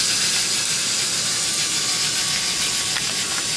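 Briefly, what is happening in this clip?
A few clicks and knocks.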